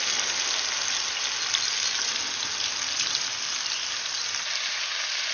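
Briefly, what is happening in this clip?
Chicken strips deep-frying in hot oil in a pan over a campfire.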